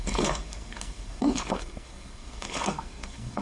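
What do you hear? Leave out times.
Plastic water bottle, partly full, squeezed and handled close to the microphone: the thin plastic crackles and crinkles in many sharp, irregular clicks.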